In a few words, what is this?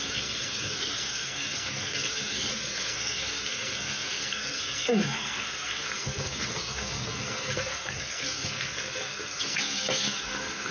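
water tap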